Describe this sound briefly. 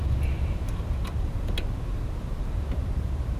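Low steady rumble of a motor vehicle running nearby.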